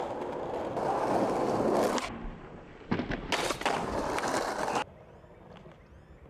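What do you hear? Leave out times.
Skateboard wheels rolling over pavement, with sharp clacks of the board popping and landing.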